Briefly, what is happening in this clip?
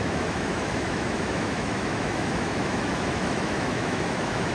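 Steady, even rushing noise with no engine, rockfall or other single event standing out.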